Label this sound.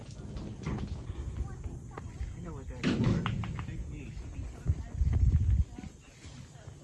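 horse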